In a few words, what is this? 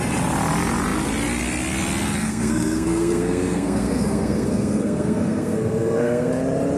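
motorcycle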